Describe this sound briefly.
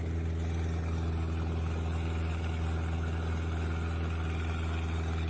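Engine of a wooden motor river boat running steadily under way, with water rushing along the hull.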